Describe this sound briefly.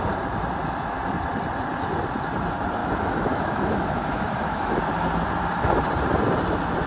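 Heavy diesel truck engine idling steadily, with wind buffeting the microphone.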